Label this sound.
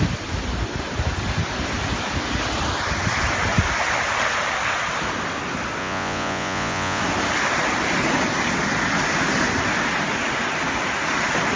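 ocean waves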